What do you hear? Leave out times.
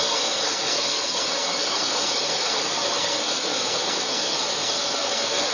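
Makita DSL801 18 V brushless long-reach drywall sander running steadily as it sands a plaster wall and ceiling, together with the air rush of the dust extractor drawing through its hose. A constant motor whine sits over the rushing noise throughout.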